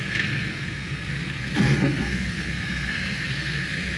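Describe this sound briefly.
Subaru Forester's flat-four engine idling steadily while the car stands still.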